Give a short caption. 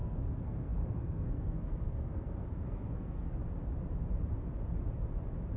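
Steady low rumble of a car driving at road speed, road and engine noise heard from inside the car.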